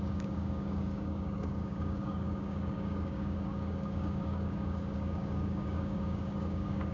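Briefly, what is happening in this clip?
Mercedes-Benz CapaCity articulated bus running at a steady pace: a low diesel drone from its OM 457 hLA engine with a steady whine on top from its ZF Ecomat 6 HP 602 C automatic gearbox, a rare, unusually noisy transmission for this bus.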